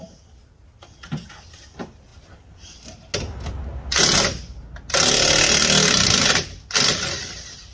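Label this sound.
impact wrench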